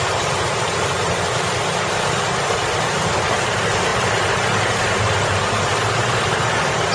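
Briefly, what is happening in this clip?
Water splashing steadily over a boulder fountain, mixed with the low rumble of road traffic.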